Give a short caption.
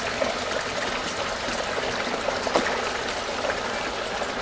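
Steady trickle of water running into a small garden koi pond.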